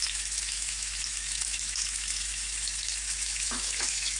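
Sliced potatoes, sucuk and peppers frying in a little oil in a pan: a steady sizzle with small crackles.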